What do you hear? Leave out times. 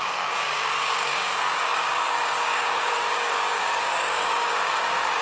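Electric jigsaw cutting through a wooden board with a newly fitted blade.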